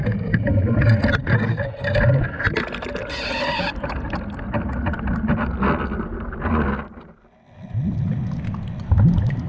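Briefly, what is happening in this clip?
Water sloshing and rushing around a GoPro in its waterproof housing as it rides a fishing rig down into the sea, with many small knocks and clicks against the housing.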